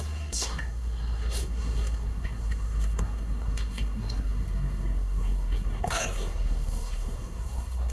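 Metal spoon clinking and scraping against an enamel pot as someone eats from it, a few scattered clinks with a longer scrape about five and a half seconds in, over a steady low hum.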